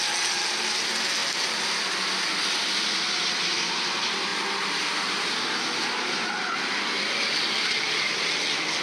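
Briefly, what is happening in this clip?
A pack of old saloon stock cars racing round a short oval, several engines running at once in a steady mixed din.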